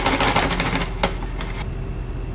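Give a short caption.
A bag of crumbled seasoned laver (gim flakes) rustling as the flakes are shaken out onto a bowl of noodles.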